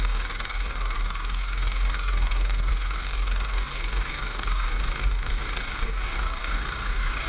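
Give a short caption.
Go-kart engine running at racing speed, its pitch rising and falling with the throttle, over a steady deep rumble.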